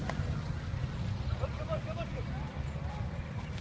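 Steady low outdoor rumble with faint distant voices now and then.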